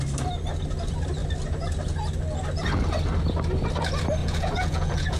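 Truck carrying an aluminum dog box driving along a grassy field lane: a steady low engine and road hum with frequent light rattles and knocks from the box.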